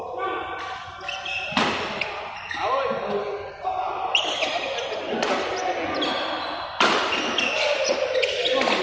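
Badminton rackets striking a shuttlecock in a doubles rally: several sharp hits a second or two apart, echoing in a large sports hall, with voices talking underneath.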